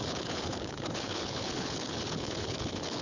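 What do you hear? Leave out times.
Steady rush of wind buffeting the microphone.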